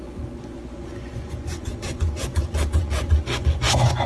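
Kitchen knife sawing back and forth through the tough stem end of an eggplant on a wooden cutting board: a run of short rasping strokes starting about one and a half seconds in, loudest near the end.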